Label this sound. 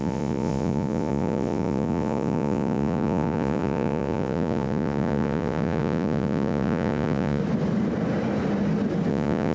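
train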